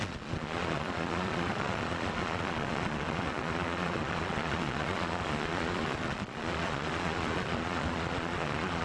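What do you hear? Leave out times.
Steady rush of wind over an FPV model plane's onboard camera microphone, mixed with the drone of its motor and propeller, with a few brief dips.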